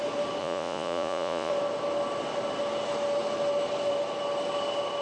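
Kawasaki P-1 patrol aircraft's four IHI F7-10 turbofan engines running as it taxis: a loud, steady high whine over a broad rush of engine noise.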